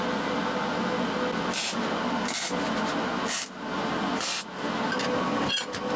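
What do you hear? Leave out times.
Drill press boring into steel plate.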